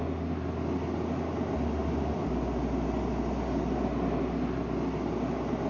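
Hot-air balloon's propane burner firing: a steady rushing sound that starts abruptly and holds without a break.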